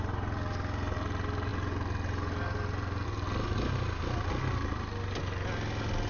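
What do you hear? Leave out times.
Motoland XR 250 enduro motorcycle's single-cylinder four-stroke engine running at low, steady revs while the bike rolls off.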